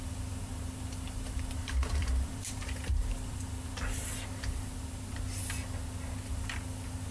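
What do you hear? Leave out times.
Irregular clicks of a computer mouse and keyboard, about a dozen, some with a dull thump, as deformer points are placed one by one. A steady low hum runs underneath.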